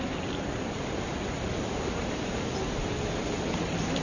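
Steady rushing wind noise buffeting the microphone, with faint distant voices.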